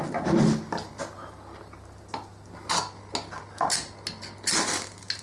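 A couple of knocks as a knife is picked up off a wooden bench, then the sharp squared spine of a D2-steel fixed-blade knife scraped down a ferro rod in a string of short, harsh rasping strikes, about one a second, throwing sparks.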